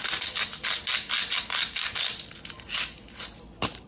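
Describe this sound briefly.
A hand-held spice container worked over raw salmon to season it.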